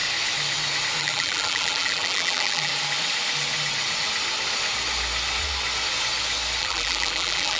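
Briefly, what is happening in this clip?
Assembled band-saw mill running steadily, its blade sawing through a teak log, with low rumbles that come and go.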